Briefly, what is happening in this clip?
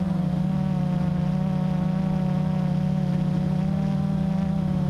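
Quadcopter drone's motors and propellers buzzing steadily, heard from its onboard camera, the pitch shifting slightly a few times as it flies.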